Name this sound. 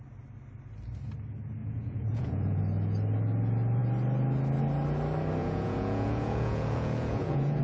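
car engine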